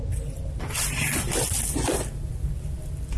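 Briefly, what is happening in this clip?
Irregular bursts of gritty scraping and crunching as damp homemade compost is stirred in a plastic pot.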